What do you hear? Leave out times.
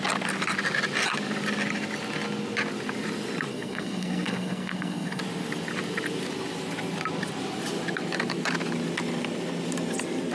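Hands fitting parts into a plastic speaker enclosure: scattered small clicks and knocks of the panels, battery pack and wires being handled.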